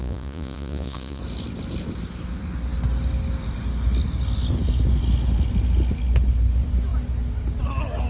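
Wind buffeting the microphone, a heavy low rumble that grows louder through the middle. A few short, sharp slaps from the volleyball being played cut through it.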